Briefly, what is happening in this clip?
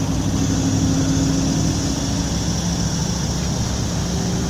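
Road traffic crossing a concrete highway bridge.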